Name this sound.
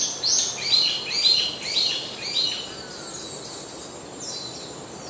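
bird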